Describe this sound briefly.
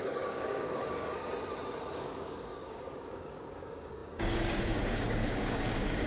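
Heng Long 1:16 Challenger 2 RC tank driving: its electric drive motors and gearboxes whir, together with the engine sound from its built-in sound unit.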